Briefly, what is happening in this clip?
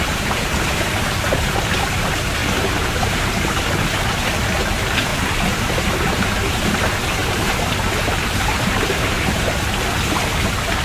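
Steady rush and trickle of running water, even and unbroken.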